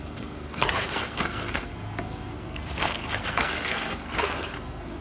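Paper bag rustling and crinkling in a few bursts as samosas are pulled out of it by hand and set on a plate.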